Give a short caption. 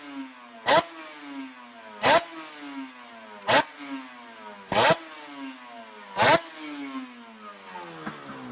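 Suter MMX-500 V4 two-stroke racing motorcycle engine, first heard onboard at speed, pulling hard with its pitch climbing under heavy wind rush.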